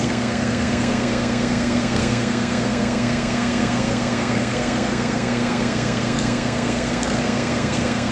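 Steady hum of a small electric fan's motor with rushing air. Right at the end a cat starts to meow.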